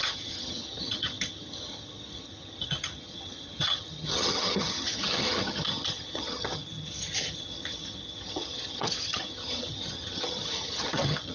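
Irregular light clicks and taps of a hex key and hands working on a bicycle crank, the sharpest one just after the start, with a stretch of rustling about three and a half to five and a half seconds in.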